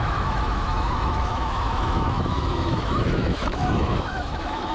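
Stock 2020 Sur Ron X electric dirt bike under way on a dirt track: a steady high whine from its motor and drive that dips briefly about three and a half seconds in. Heavy wind buffeting on the microphone and tyre rumble over dirt run beneath it.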